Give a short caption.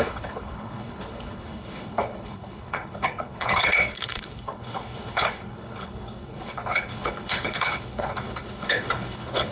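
Ratchet wrench clicking in repeated strokes as it backs the nut off a Corvette's rear leaf spring end-link bolt, with metal taps and clinks from the bolt and its hardware.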